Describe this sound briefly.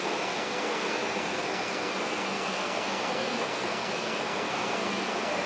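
Steady ventilation noise: an even rushing hiss with a faint high whine running through it.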